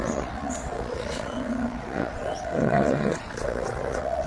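Russian Blue cat eating chunks of wet food from a bowl: irregular chewing and mouthing sounds, with a few small clicks.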